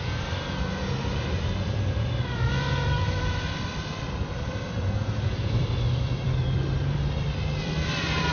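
Feima J.ME quadcopter drone's propellers buzzing in flight, a steady whine over a low hum that wavers in pitch as the drone manoeuvres and grows louder about seven and a half seconds in.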